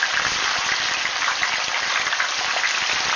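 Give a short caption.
Freshly added pieces of white sweet potato frying in hot oil in a frying pan.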